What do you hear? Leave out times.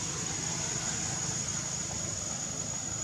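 Outdoor ambience: a steady low rumble like a distant engine, under a thin, steady high-pitched insect drone.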